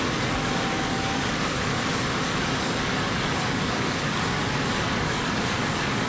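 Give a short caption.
John Deere 6155R tractor's six-cylinder diesel running steadily under load as it pushes a front snowplow through snow, a continuous, even mechanical noise.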